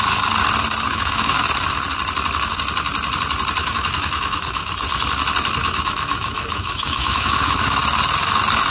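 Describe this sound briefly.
Homemade V-twin steam engine running fast: a rapid, even clatter of its cylinders and rods with the hiss of exhaust, swelling louder and softer several times.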